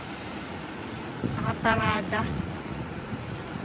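Steady city street background noise, the even hum of road traffic, with a brief voice about two seconds in.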